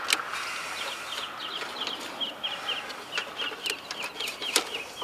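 A bird chirping over and over, a few short high calls a second, with scattered clicks.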